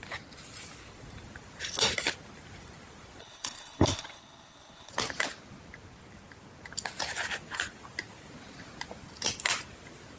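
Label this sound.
leather rubbing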